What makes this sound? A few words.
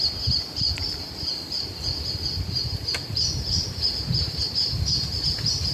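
insects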